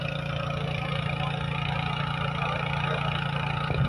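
A small engine running steadily at constant speed, with a brief knock about four seconds in.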